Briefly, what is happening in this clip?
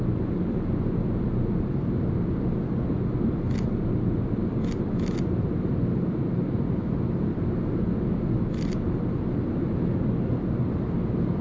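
Steady low rumble and hum of an underground train platform.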